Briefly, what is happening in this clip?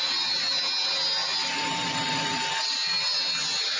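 Electric power tool running steadily as it works wood, its tone shifting a few times.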